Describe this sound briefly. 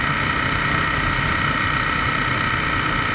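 Aprilia RSV 1000 R's V-twin engine running steadily while the motorcycle is ridden along the road, with wind rush over the bike and microphone.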